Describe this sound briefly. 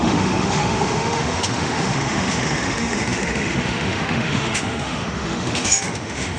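Darshan 9000 4×4 combine harvester running while harvesting: a steady engine drone with a faint high whine.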